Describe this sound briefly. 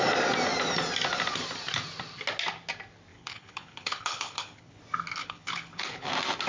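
Electric mixer grinder (mixie) grinding mint leaves, green chilli and ginger to a paste in its steel jar.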